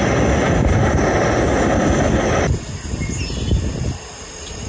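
JetBoil canister-gas stove burner running with a steady hissing roar, which stops abruptly about two and a half seconds in. Quiet outdoor background with a few faint chirps follows.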